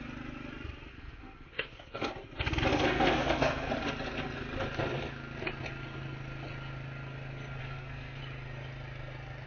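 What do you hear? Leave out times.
Honda GX160 single-cylinder engine of a home-built snow plow running steadily.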